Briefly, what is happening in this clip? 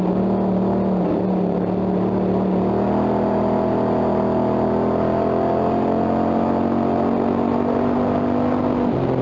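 Hobby stock race car engine, heard from inside the cockpit running hard at racing speed.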